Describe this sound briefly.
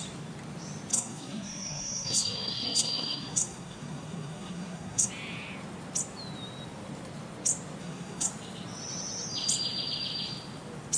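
Birdsong.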